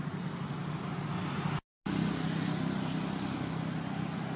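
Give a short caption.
Steady low rumble of road traffic.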